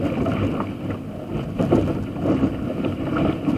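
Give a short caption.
A sailing dinghy's hull driving through choppy water at speed: water rushes and sprays along the hull, and waves slap the bow in frequent irregular splashes, with wind noise on the microphone.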